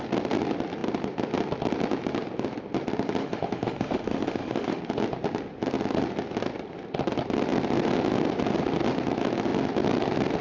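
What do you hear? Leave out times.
Daytime fireworks fired from a barge: a dense, continuous rolling rumble of rapid-fire reports.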